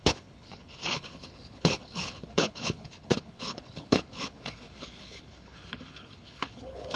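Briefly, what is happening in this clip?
A knife cutting and piercing a stiff plastic canister sheet: a long run of sharp, irregular clicks and snaps, some in quick pairs.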